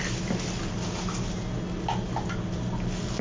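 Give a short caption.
Metal spoons clinking and scraping against a small pot and a sauce jar as sauce is scooped out and spread on pizza crusts: scattered short knocks, a few close together, over a steady low hum.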